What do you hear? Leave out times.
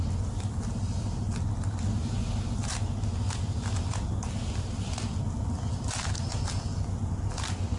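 Plastic windmill-style puzzle cube being turned by hand.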